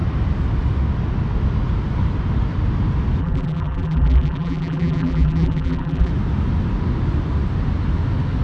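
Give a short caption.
Steady low rumble of road traffic.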